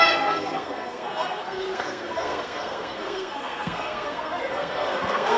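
Voices at a football ground: one loud shouted call at the start, then low, indistinct chatter from players and spectators, with louder shouting starting near the end.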